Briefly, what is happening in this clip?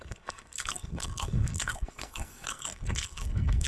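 Close-miked chewing and biting of Turkish Ramazan flatbread spread with ajvar: many small sharp clicks in bouts, with short lulls between mouthfuls.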